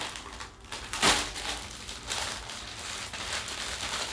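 Plastic mailer bag and plastic wrapping crinkling and rustling as they are handled and opened, with a louder crackle about a second in.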